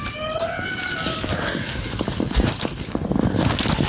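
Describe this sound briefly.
Wet mud being scooped from a bucket and packed onto a charcoal kiln by hand: scattered wet crunches.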